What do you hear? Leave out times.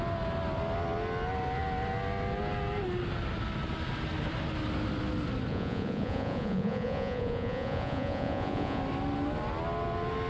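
Modlite race car's engine heard from inside the cockpit at racing speed.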